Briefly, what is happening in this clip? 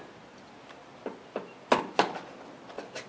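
Plastic push-pin clips on top of a truck's front bumper being pried out with a flat screwdriver: a scatter of short, sharp clicks and taps.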